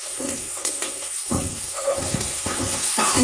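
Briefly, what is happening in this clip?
Chopped onions sizzling in oil in a granite-coated non-stick pot while a plastic spatula scrapes and knocks against the pot in repeated strokes.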